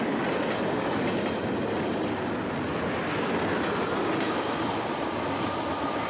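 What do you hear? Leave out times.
Freight train cars rolling past at close range.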